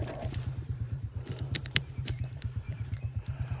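Chinese moped engine idling: a steady, evenly pulsing low throb, with a few faint clicks about two seconds in.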